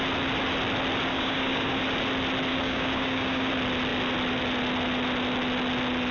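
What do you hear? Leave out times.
Parkzone T-28 Trojan RC plane's electric motor and propeller droning steadily in flight, heard loud and rushing with wind from a camera on the plane.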